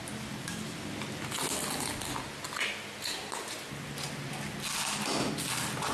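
Jelly slime and floam being squeezed and pressed by hand: scattered soft sticky clicks and crackles, with a louder run of crackles about four and a half seconds in.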